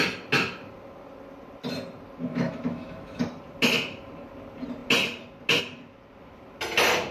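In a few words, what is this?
air hose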